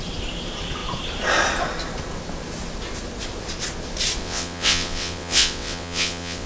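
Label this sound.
footsteps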